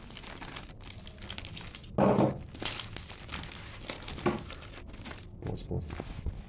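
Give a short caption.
Crinkling and rustling of a taped paper-and-plastic mailing package as it is handled and turned over by hand.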